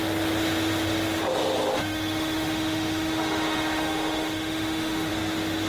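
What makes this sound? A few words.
vacuum cleaner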